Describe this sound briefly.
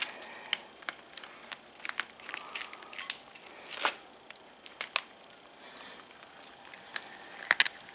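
Cats eating dry kibble from a metal bowl and a plastic tray: irregular crunching and sharp clicks of kibble against the dishes.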